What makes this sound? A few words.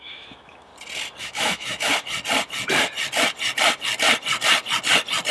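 hand saw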